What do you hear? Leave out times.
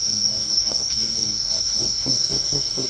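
Steady high-pitched drone of insects, with softer low sounds coming and going underneath and a few faint clicks.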